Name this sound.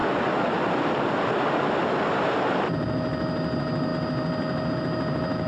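floodwater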